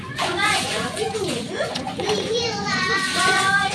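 Children's voices chattering, with one child's high-pitched, drawn-out call near the end.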